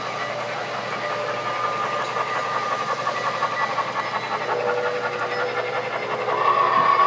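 Three-rail O-gauge model trains running on a layout: a steady hum and rumble of wheels on the track, growing louder about six seconds in.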